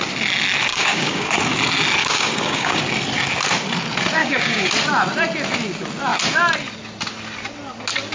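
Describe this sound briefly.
Roller skiers' poles striking the asphalt in a repeated clicking rhythm, with the rolling of roller-ski wheels on the road.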